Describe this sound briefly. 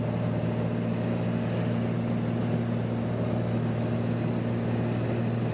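Single-engine light aircraft's piston engine and propeller droning steadily, heard inside the cockpit, on approach to land.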